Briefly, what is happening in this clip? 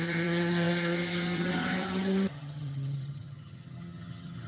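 Citroen Saxo rally car's engine revving hard at full throttle. Its pitch climbs and drops again and again with gear changes and lifts for corners as it passes.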